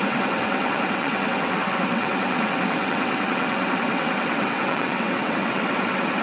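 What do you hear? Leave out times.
Bus diesel engine idling steadily, heard from inside the bus.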